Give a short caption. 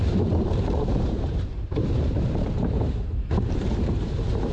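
Wind buffeting the microphone of a camera on a mountain bike being ridden down a trail, over the rumble and rattle of the tyres and bike on the trail surface. The noise is steady and loud, with a few brief lulls.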